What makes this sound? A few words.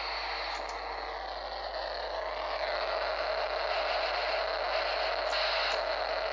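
radio receiver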